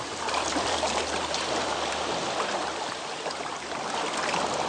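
Soft moving water, a steady wash dotted with many small splashes and drips.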